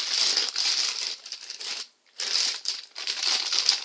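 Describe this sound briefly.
Thin clear plastic bag crinkling as hands handle a coiled cable inside it and pull it out.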